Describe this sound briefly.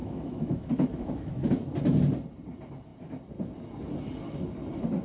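Passenger train's carriage wheels running on the rails: a steady rumble with scattered clicks and knocks at rail joints and points.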